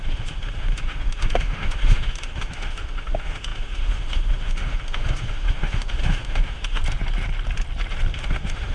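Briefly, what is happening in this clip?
Mountain bike rolling over a loose, rocky trail: tyres crunching on stones and gravel, with the bike rattling and clicking over bumps throughout. Wind buffets the microphone with a steady low rumble.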